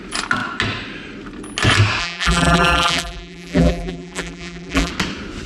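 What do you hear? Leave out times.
Irregular knocks, clanks and scraping of tools on bolts and metal as the rear skid plate of a Yamaha YXZ1000R is unbolted and pulled off.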